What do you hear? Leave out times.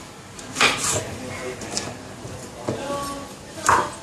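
A broad-bladed knife chopping carrot on a thick round wooden chopping block.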